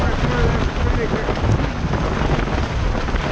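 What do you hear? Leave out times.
Strong wind buffeting the microphone over water rushing past a racing sailboat's hull, with the spinnaker's sailcloth rustling and flapping as it is hauled down during a douse.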